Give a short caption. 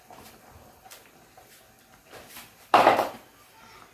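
Kitchen handling noise: faint clicks and rustles.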